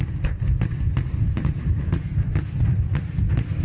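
Daytime fireworks barrage: aerial shells bursting in coloured smoke, an irregular rapid string of sharp bangs, several a second, over a continuous low rumble.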